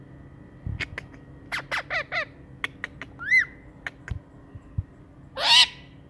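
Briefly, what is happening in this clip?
Rose-ringed parakeet giving short squawks among scattered sharp clicks.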